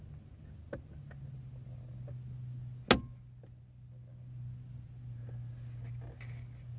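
Steady low hum inside a truck cab, with a few small clicks and one sharp, much louder click about three seconds in.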